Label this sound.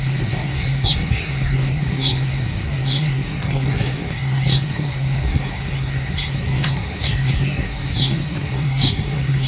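birds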